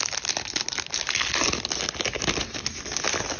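Clear plastic cellophane sleeve around a pack of papers crinkling as it is handled and turned over, a dense run of irregular crackles.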